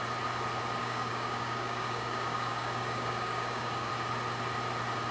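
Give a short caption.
Microwave oven running: a steady hum and fan whir with a constant high tone, while a string of battery-operated lights burns inside it.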